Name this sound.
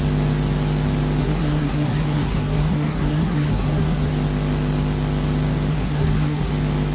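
motor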